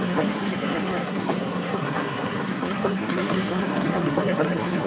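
Steady machine hum with an even whirring hiss, from the bench-run three-phase generator that is charging the batteries.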